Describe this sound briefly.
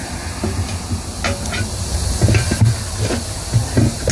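Steel tire irons clanking and scraping against a 19.5-inch steel truck wheel as the tire bead is pried over the rim by hand: irregular metal clinks and knocks.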